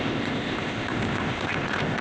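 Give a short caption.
Audience clapping.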